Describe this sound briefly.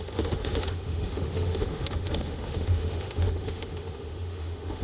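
Wind rumbling on an action camera's microphone during a mountain bike ride over a rough forest trail, with occasional sharp clicks and rattles from the bike over bumps.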